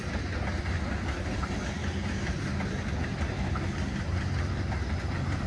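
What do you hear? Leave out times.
Loaded covered hopper grain cars rolling steadily past, their wheels clacking over the rail joints in a continuous rumble.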